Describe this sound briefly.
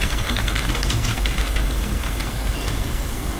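Computer keyboard typing.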